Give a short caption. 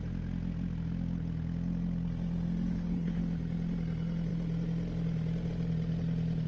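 Suzuki GSX-R1000R's inline-four engine idling steadily, with no revving.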